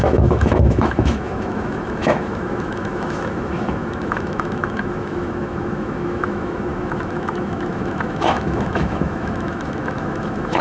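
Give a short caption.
A Maltese dog playing with a cloth slipper on a blanket: soft thumps and rustling as it paws and worries at the slipper.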